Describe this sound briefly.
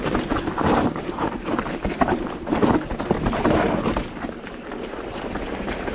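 Mountain bike ridden over a rough trail: wind buffeting the microphone, with a constant clatter of knocks and rattles from the bike and tyres over stones.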